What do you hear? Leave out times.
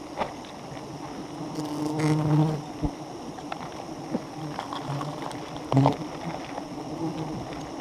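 A colony of wild honeybees buzzing steadily and densely around their open comb, a continuous swarm hum. A few short knocks and rustles sound over it as the comb is handled.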